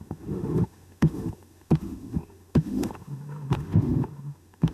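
Computer mouse clicking, a sharp click about once a second at uneven intervals, over low dull thumps close to the microphone.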